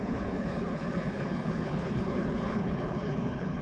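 Jet airliner flying low overhead, its engines giving a loud, steady roar.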